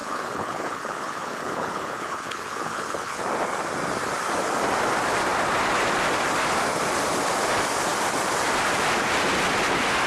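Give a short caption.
Steady rushing noise of wind on the microphone and skis running over snow-covered ice while snowkiting.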